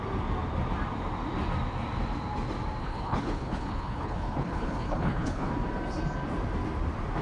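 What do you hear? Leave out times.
Kyoto Municipal Subway Tozai Line 50 series train running under power, its Mitsubishi GTO VVVF inverter whining in several tones that rise slowly as the train gathers speed. Beneath the whine is a steady rumble of wheels and running gear.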